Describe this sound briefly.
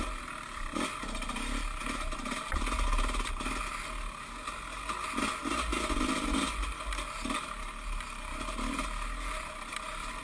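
Dirt bike engine running while riding a rough trail, with the clatter and knocks of the bike over rocks and roots.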